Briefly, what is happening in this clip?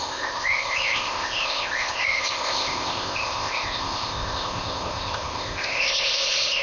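Birds chirping and poultry calling in the background.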